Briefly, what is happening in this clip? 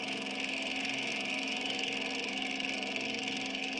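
River passenger boat's engine running steadily under way.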